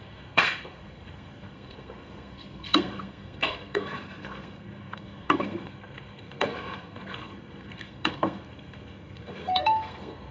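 Metal ladle knocking and clinking against the side of an aluminium pot while stirring a liquid dish: about eight sharp knocks, a second or so apart. One knock about two-thirds of the way through leaves a brief metallic ring.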